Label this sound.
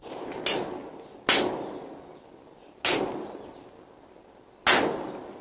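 knocks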